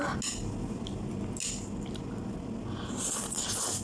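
A few light clicks of chopsticks against a plate, then a soft, hissy slurp of spicy instant noodles being sucked into the mouth near the end.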